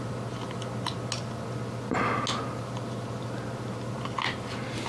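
Hard plastic clicks and handling noise as hands work the backpack of a 1/6 scale action figure: a few scattered clicks and a short scrape about two seconds in.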